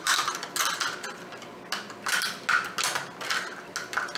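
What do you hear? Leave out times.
Scissors cutting around a thin plastic water bottle: an irregular run of sharp snips with the plastic crackling.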